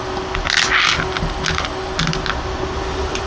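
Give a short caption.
Small metal screws and hand tools being handled on a tabletop.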